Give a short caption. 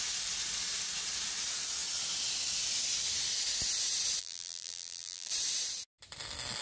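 CNC plasma cutter cutting steel plate: a loud, steady hiss from the torch arc.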